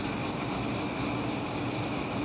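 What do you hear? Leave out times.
A steady chorus of night insects chirring on without a break, high-pitched and shimmering, over a steady low hum.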